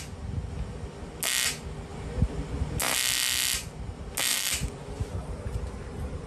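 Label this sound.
TIG welder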